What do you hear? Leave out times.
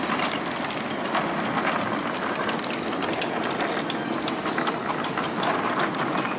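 Miniature steam locomotive running with its train: a steady hiss of steam with many quick clicks of wheels on the track.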